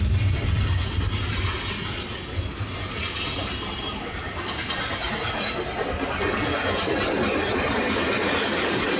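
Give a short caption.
Freight train rolling past: the steel wheels of covered hoppers and tank cars running on the rails in a steady, continuous noise.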